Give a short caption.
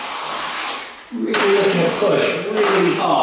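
Steel plastering trowel scraping in repeated short strokes over damp, freshly sponge-floated plaster: a dry pass that compresses the plaster and cleans up the edges and ceiling line.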